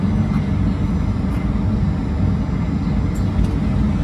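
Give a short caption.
Renfe Civia series 463 electric multiple unit pulling out of the station: a steady low rumble.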